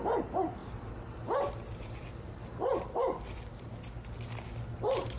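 A dog barking: a quick run of four barks, then a single bark, a pair of barks, and another bark near the end.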